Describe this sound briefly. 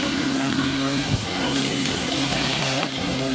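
Walk-behind gas lawn mower's small engine running steadily while mowing.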